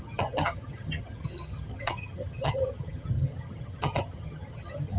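Six faint computer mouse clicks, two of them in quick pairs.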